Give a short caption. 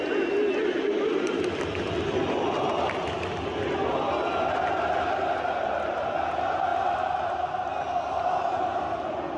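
Packed football stadium crowd chanting and singing in unison, a dense mass of voices.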